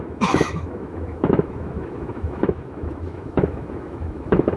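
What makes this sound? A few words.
fireworks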